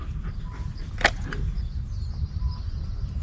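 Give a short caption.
A dog panting quietly over a steady low rumble.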